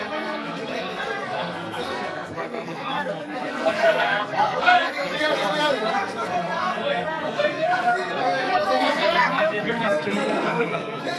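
A crowd of men talking over one another at close range: overlapping, unintelligible chatter with no single voice standing out.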